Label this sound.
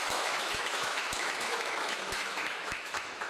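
audience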